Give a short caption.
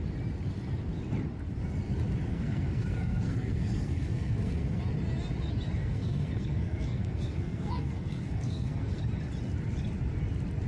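Steady low rumble of wind buffeting the microphone outdoors, with faint distant voices beneath it.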